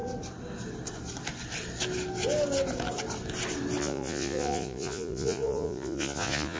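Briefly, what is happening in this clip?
Pokémon trading cards being slid and flicked one by one through the hands, a run of light card clicks and rustles. A faint wavering tone sounds in the background.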